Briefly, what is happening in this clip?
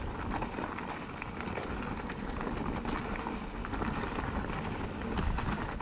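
Specialized Turbo Levo e-mountain bike riding fast down a rough trail, with tyres rolling and the bike rattling, many small clicks and knocks. Wind rumbles on the helmet-mounted microphone throughout.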